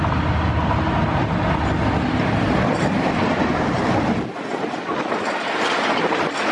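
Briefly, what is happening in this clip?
GEU-40 diesel-electric locomotive approaching and passing at speed with a container train.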